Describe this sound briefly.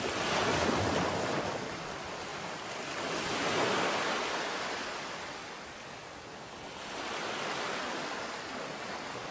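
Small waves breaking and washing up a sandy beach.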